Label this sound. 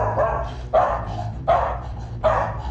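dog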